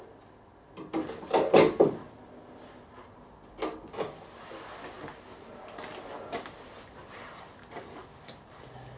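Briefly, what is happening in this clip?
Hand-operated hydraulic test pump being worked to pressure-test a steam boiler fusible plug: scattered clicks and clunks from the pump lever and fittings.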